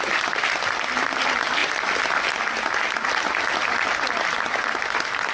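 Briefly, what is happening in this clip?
An audience applauding: dense, steady clapping from many hands that starts all at once.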